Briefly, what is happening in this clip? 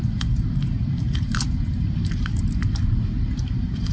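Sulcata tortoises biting and chewing cactus pads: scattered sharp crunches as their beaks tear into the pads.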